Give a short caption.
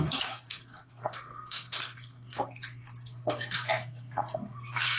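Balut (boiled duck egg) shell being cracked and picked off by fingertips.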